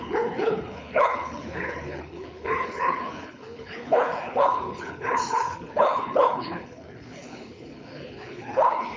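A dog barking in short, sharp yips, about ten of them in clusters, with a lull between about six and a half and eight and a half seconds in.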